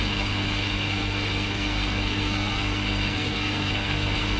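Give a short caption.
Steady low hum and hiss of aquarium equipment.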